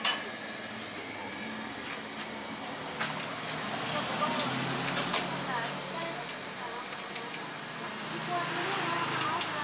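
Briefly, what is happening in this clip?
Indistinct voices in the room.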